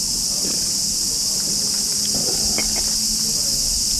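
Loud, steady high-pitched shrilling of insects in chorus.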